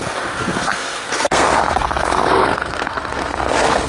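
Footsteps crunching on packed snow, with rustling and a low rumble close to the microphone that start abruptly about one and a half seconds in.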